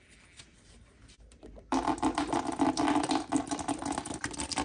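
A few faint clicks as the radiator's plastic drain plug is worked loose. Then, about two seconds in, engine coolant suddenly starts gushing out of the Honda ST1100's radiator drain hole in a steady, splashing pour.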